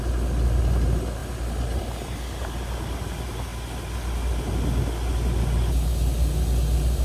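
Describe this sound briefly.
An old Allis-Chalmers combine harvester running.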